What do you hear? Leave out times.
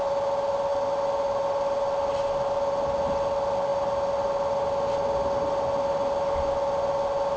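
A steady electrical hum made of several held tones, the strongest a mid-pitched one, unchanging throughout, with a few faint ticks.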